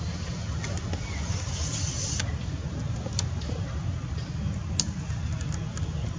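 Outdoor background noise: a steady low rumble, with a short hiss about a second in and two sharp clicks, one about three seconds in and a louder one a second and a half later.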